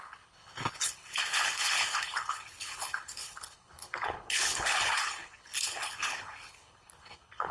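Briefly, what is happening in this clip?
Long-tailed macaques splashing in shallow floodwater: repeated bursts of splashing.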